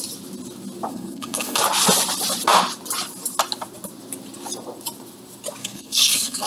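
A large picture book being handled and opened, its pages rustling and turning, with a sharp tap about two and a half seconds in and another brief rustle near the end.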